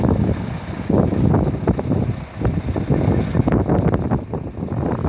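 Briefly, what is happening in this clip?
Wind buffeting a phone's microphone: a loud, uneven rumbling rush that rises and falls in gusts.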